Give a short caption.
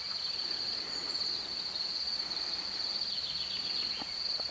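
Crickets chirring in one steady high-pitched trill, with a few faint bird calls now and then.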